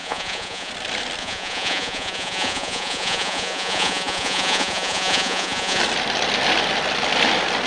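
Modified pulling tractor's engines running at the starting line, a steady rushing drone that grows a little louder.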